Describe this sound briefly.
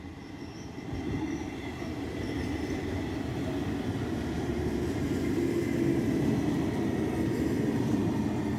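SBB Domino regional multiple unit running into the station past close by: wheels rumbling on the rails with a thin, steady high squeal.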